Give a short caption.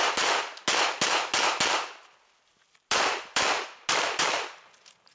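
A shot timer's short high beep starts the run. A pistol follows, fired in rapid strings of two to six shots with short pauses between, as the shooter works through an IPSC-style stage.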